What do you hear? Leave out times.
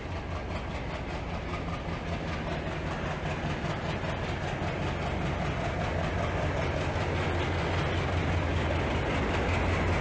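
A train rolling closer and growing steadily louder: a low locomotive hum under a rapid, rhythmic clatter of wheels on rail joints.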